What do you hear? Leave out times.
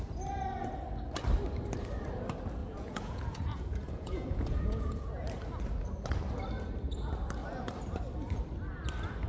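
Badminton doubles rally: sharp racket strikes on a shuttlecock at irregular intervals, with footfalls on the wooden court floor.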